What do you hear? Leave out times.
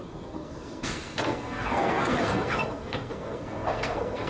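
Nankai 6000-series train's sliding passenger doors working.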